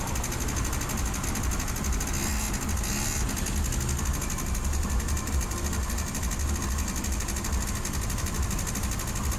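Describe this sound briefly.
Vogtlandbahn diesel railcar approaching on the tram-train tracks over a steady low rumble.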